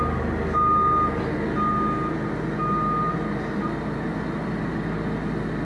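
ASV RT-30 compact track loader's backup alarm beeping about once a second as the machine reverses, over its diesel engine running steadily. The beeping stops about three and a half seconds in while the engine keeps running.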